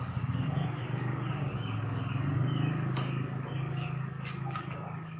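A low engine drone that swells, then fades near the end, under a row of regular high chirps. A few sharp knocks come in the second half.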